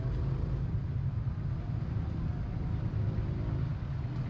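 Steady low rumble of a motor vehicle's engine running close by, with street traffic noise.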